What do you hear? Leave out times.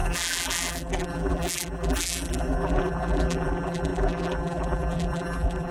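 EMD Geep diesel locomotive running down the line, its engine and wheels on the rails making a steady rumble.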